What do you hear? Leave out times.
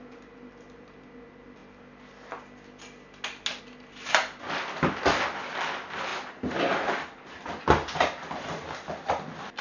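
A cardboard shipping box being handled and sealed.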